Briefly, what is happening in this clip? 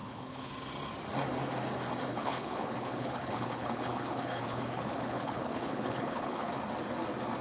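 Rauch 113HD hydraulic pipe spinner running, turning a 10-foot section of 12-inch steel well casing.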